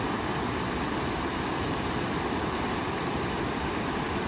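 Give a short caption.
Floodwater rushing over a concrete dam spillway into churning whitewater: a steady, even roar of falling water.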